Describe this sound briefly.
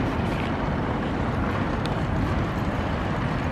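Steady outdoor city ambience: a continuous, even rumble and hiss with no distinct events.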